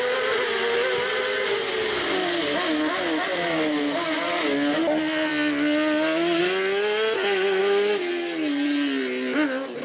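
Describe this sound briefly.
Osella PA21 JRB sports prototype race car's engine revving hard, its pitch climbing and dropping sharply again and again through gear changes and corners.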